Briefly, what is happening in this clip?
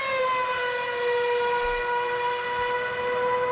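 2007 Formula One cars' 2.4-litre V8 engines running at very high revs.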